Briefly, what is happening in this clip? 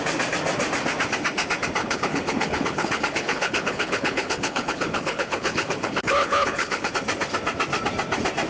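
Two steam locomotives double-heading a train, heard from a carriage, with a fast, steady beat of exhaust.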